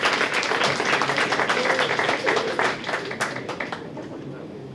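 Audience applauding, a dense patter of hand claps that thins out and fades about four seconds in.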